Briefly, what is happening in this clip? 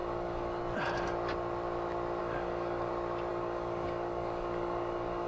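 Steady hum of running machinery in a boat's engine room.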